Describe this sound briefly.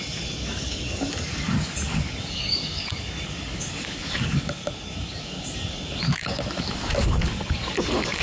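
Birds chirping in the background of quiet outdoor ambience, with a few sharp clicks and knocks from handling a fishing rod and reel.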